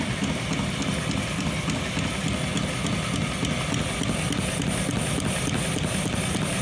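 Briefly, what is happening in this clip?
1956 Clausing metal lathe running, its tool taking a light truing cut on a spinning PVC pipe assembly.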